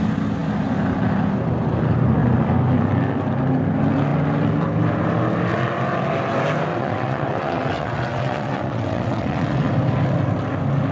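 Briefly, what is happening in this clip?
Several vintage caged sprint cars racing in a pack, their engines revving up and down in pitch as they lap.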